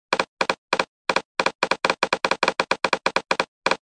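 A rapid run of short computer clicks, about eighteen in four seconds, coming faster through the middle. They are the clicks of stepping the Smaart signal generator's pink-noise level up one step at a time.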